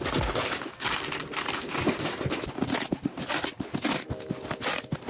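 Crinkling and rustling of plastic packaging and cardboard as a box is packed and handled, with irregular crackles and light knocks. It cuts off abruptly near the end.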